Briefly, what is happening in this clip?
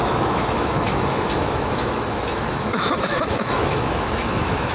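English Electric six-cylinder diesel engine of a Class 08 shunter running steadily with a clattering beat, freshly fired up and smoking from the exhaust.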